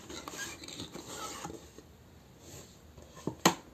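Tarot card deck and booklet sliding out of a thin cardboard box: soft scraping and rustling of card against cardboard for the first couple of seconds, then a sharp tap about three and a half seconds in.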